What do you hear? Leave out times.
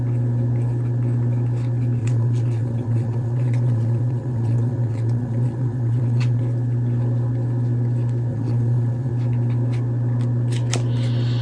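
A deck of Pokémon trading cards handled and shuffled by hand: faint scattered card clicks and rustles.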